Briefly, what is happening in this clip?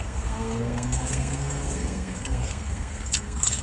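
Eating sounds: a plastic fork clicking against a plastic salad container and chewing.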